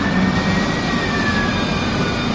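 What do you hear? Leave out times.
PAZ 320414-14 bus.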